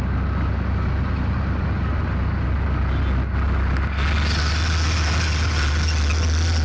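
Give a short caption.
SD16E crawler bulldozer's diesel engine running under load as the blade pushes soil, a steady low drone that slowly grows louder.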